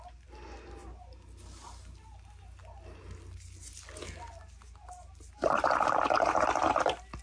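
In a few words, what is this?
blowing bubbles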